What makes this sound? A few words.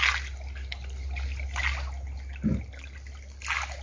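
paddle splashing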